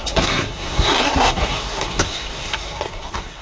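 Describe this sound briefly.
Footsteps and the rattle of carried gear as a player moves quickly through a narrow concrete corridor.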